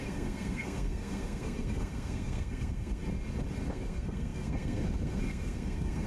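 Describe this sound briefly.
Freight train of tank wagons running past close alongside on the next track.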